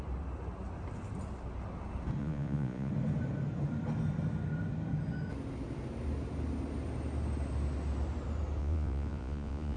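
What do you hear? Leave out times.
City traffic with MBTA buses and a truck running past, a steady low engine rumble, and a brief hiss of air brakes a few times.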